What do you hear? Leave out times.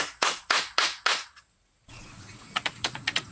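Sharp wooden knocks and clatters from work with poles and sticks.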